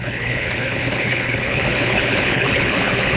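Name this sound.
cordless drill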